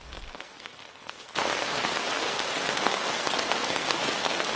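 Rain falling steadily, faint at first, then suddenly much louder about a second in.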